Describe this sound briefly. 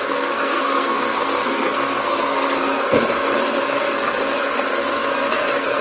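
Garbage truck engine running steadily.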